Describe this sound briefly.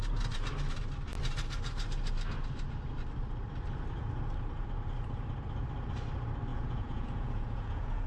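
Semi truck's diesel engine running, heard from inside the cab as a steady low drone, while the truck hauls a load of corn.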